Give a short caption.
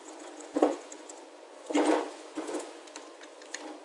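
Screwdriver and small metal and plastic parts clicking and knocking against an old Stihl 015 chainsaw as its covers are unscrewed and taken off. The taps come irregularly, with a few sharper knocks among them.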